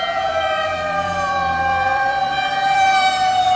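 Fire engine sirens approaching and passing: a steady siren tone with a second siren pitch that sinks and climbs back in the middle. Loudest about three seconds in as a ladder truck goes by close.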